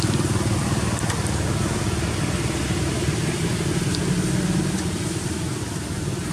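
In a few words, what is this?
vehicle engine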